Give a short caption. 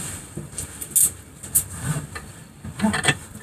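A few separate light metal clicks and knocks as a handbrake bracket and brake caliper are handled and fitted together on a brake disc.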